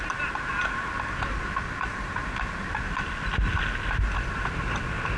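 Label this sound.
horse hooves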